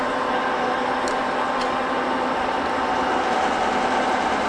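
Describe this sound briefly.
Cincinnati 2ML horizontal milling machine running its spindle at a steady speed, a constant pitched hum, while it spins an edge finder in a half-inch collet to locate the edge of the shaft.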